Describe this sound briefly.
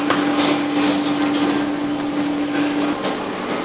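Metal portion scoop clicking and knocking against stainless steel pans and a perforated tray as mashed potato is dished out.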